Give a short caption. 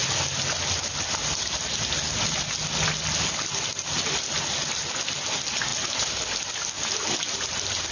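Heavy rain pouring steadily onto a concrete slab and into puddled water on the ground, a dense even hiss of many drops splashing.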